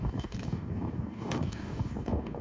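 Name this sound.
wind noise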